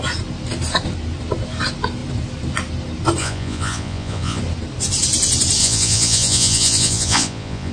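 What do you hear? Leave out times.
Chef's knife slicing raw chicken breast on a wooden cutting board: scattered light taps and clicks of the blade against the board.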